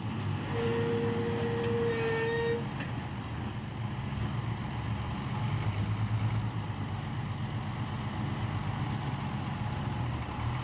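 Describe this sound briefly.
Two diesel tractor engines, a Zetor 12245 and a John Deere 6140R, running under heavy load and revving up and down several times as they strain to free the mud-stuck John Deere and its loaded potato trailers.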